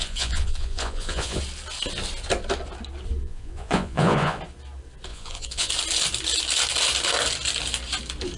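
Foil trading-card packs (2015 Panini Prizm baseball) being handled and torn open, their wrappers crinkling and crackling in short bursts. There is one brief louder sound about three and a half seconds in.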